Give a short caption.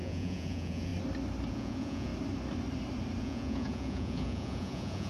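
Diesel engines of hydraulic excavators and a backhoe loader running steadily under working load, with a few faint knocks of rock and soil.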